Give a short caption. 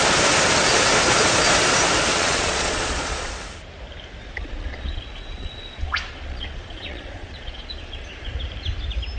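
Rushing water of small mountain-creek cascades: a steady, even hiss.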